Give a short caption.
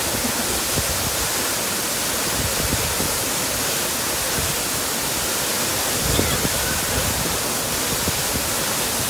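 Waterfall pouring into a plunge pool: a steady rushing hiss.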